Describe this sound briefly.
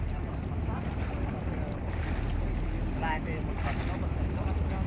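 Steady low rumble of wind buffeting the microphone and water moving around a bamboo-outrigger boat at sea, with faint voices in the distance.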